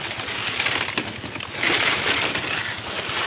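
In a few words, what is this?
leaves rustling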